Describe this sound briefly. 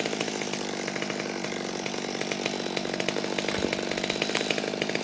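Chainsaw engine running steadily.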